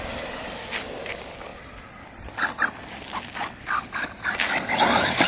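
HSP Wolverine RC truggy with a brushless motor running across pavement and gravel, its motor whining up and down in pitch. About five seconds in it revs hardest and tumbles, the loudest moment, as one of its soft tyres blows off the rim.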